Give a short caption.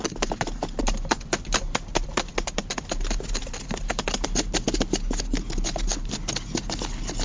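Hand hoes and a digging tool chopping and scraping into dry soil in rapid, overlapping strokes.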